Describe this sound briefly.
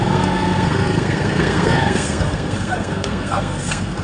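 Outdoor cattle-market ambience: distant voices over a steady low hum.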